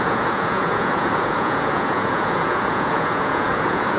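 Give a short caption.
Water rushing steadily down a waterfall and a rocky mountain stream.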